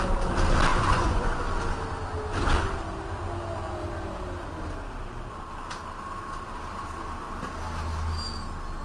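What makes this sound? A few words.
bus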